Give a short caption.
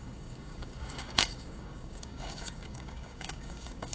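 Trading cards and a plastic card holder handled on a wooden table: scattered light clicks and taps over a steady low hum.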